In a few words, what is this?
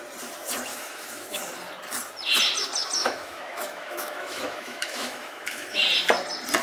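bird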